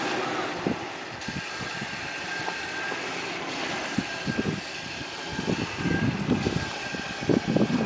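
Dodge Ram Power Wagon's 5.7-litre HEMI V8 running at low revs as the truck crawls over loose rock, with irregular low thumps and gusts strongest in the second half.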